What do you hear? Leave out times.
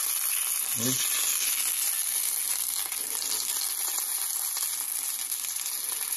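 Steak's fat edge sizzling in hot oil in a cast iron pan, a steady frying hiss with fine crackle as the fat strip renders.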